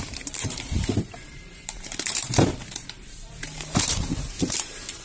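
Crinkling, rustling and sharp taps of items being handled up close, a blue item knocked and rubbed against a printed storage box, with the loudest sharp knock about two seconds in.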